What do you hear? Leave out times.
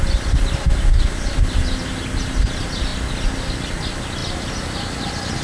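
Small birds chirping continuously in short repeated notes.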